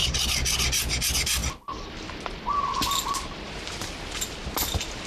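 LT Wright GNS carving knife shaving bark and wood off a green strawberry guava stick in rapid scraping strokes, several a second, that stop abruptly about two seconds in. After that comes quieter forest sound with one short whistled bird call and a few light taps.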